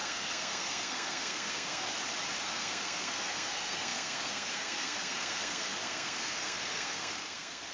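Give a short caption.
Waterfall cascading over mossy rock into a pool.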